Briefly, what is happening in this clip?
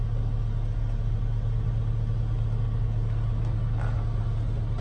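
Suburban SUV backing slowly into a garage.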